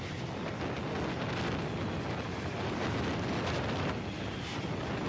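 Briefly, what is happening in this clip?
Loaded freight train of steel-carrying flat wagons rolling past: a steady rumble of wheels on rail with a few faint clacks, overlaid by wind buffeting the microphone.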